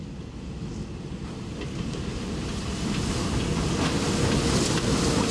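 NSWGR 59 class 2-8-2 steam locomotive working steam with a loaded cement train, its exhaust and running noise growing steadily louder as it approaches and draws level.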